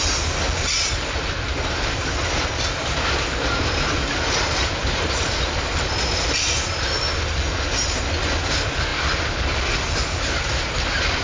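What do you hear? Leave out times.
Coal-loaded hopper wagons of a long freight train rolling past on a curve: a steady heavy rumble of steel wheels on rail, with faint high wheel squeal coming and going and a few sharp clacks.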